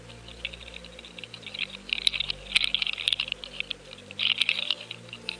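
Dense crackling and fine clicking picked up through a submerged underwater fishing camera, thickening into busier clusters about two seconds in and again near the end.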